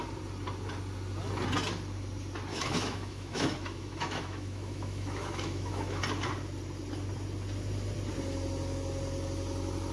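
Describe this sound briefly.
JCB 3DX backhoe loader's diesel engine running steadily while its backhoe bucket digs through broken stone and concrete rubble.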